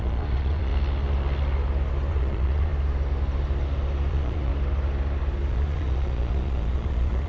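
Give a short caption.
Agusta A109 twin-turbine helicopter running on the ground with its rotors turning: a steady turbine whine over a continuous low rotor drone.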